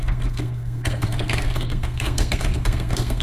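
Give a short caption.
Typing on a computer keyboard: a quick, uneven run of keystrokes, with a steady low hum underneath.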